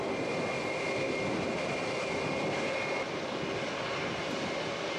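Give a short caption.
Airbus A320's twin IAE V2500 turbofan engines running at low thrust as the jet taxis.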